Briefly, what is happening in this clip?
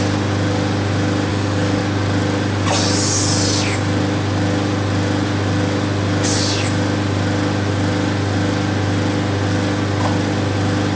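Vacuum RF roller body-contouring machine running with a steady hum.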